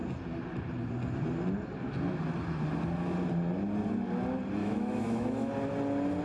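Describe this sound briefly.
BMW E30 slalom car's engine revving hard, its pitch climbing and falling again and again as the driver accelerates and lifts between the cones.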